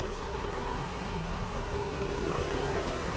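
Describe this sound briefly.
A vehicle running, with a steady low rumble and scattered small clicks and scrapes.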